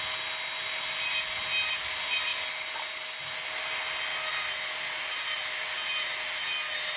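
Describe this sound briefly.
Handheld rotary tool running at high speed with a steady high-pitched whine, its small sanding drum grinding the rough cut edges of a cut-out letter in a white disc. Rasping scrapes come and go as the drum is pressed against the edge.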